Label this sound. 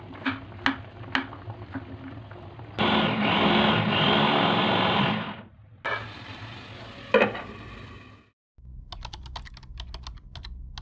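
knife chopping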